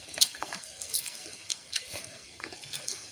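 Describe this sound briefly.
Scattered small clicks, cracks and wet smacks of people eating with their hands: picking at food and chewing.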